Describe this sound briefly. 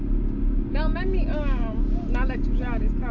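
Steady low hum of a parked car's engine idling, heard inside the cabin.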